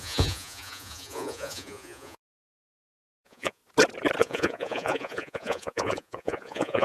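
Salt water sloshing and splashing as a clear immersion tube is tipped and drained. The sound cuts to dead silence for about a second partway through, and the splashing starts about four seconds in.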